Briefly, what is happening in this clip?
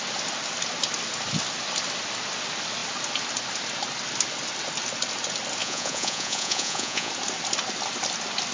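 Heavy tropical-storm rain falling steadily on trees, leaves and a waterlogged lawn, with a dense patter of individual drops.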